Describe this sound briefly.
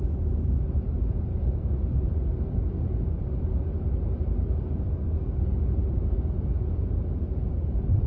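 Steady low rumble of a car travelling at freeway speed: tyre and road noise with engine and wind noise, even throughout.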